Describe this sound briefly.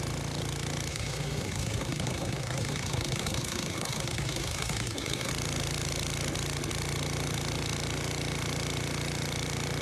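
Two-stage snow blower's small gasoline engine running steadily while clearing snow.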